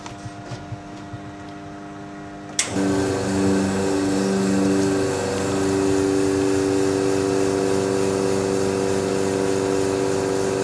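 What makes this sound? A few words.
espresso machine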